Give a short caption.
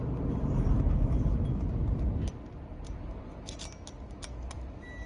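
Metal tool work on a camera ring being tightened.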